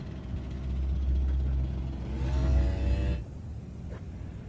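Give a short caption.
Suzuki LT80 Quad Sport's small two-stroke single-cylinder engine revving. The pitch falls.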